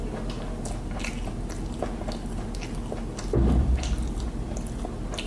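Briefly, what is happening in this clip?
Close-up chewing and biting of hilsa fish biryani eaten by hand, many small wet mouth clicks throughout.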